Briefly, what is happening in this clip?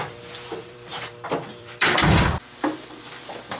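A wooden door being used.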